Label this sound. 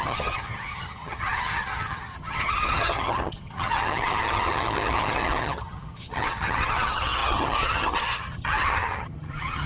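RC car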